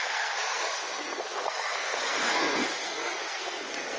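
Small waves breaking and washing up a beach: a steady hiss of foaming surf that swells slightly in the middle.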